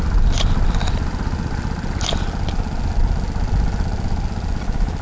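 Wind buffeting the microphone, a steady low rumble, with a few faint clicks about half a second, two and two and a half seconds in.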